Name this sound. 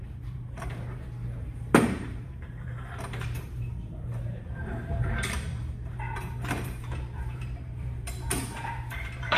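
gym weights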